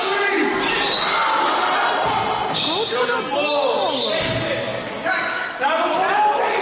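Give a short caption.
Live indoor basketball game.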